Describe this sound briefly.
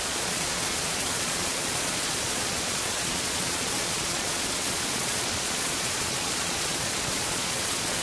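Steady, even hiss like static, strongest in the high range, unchanging in level, with no distinct events.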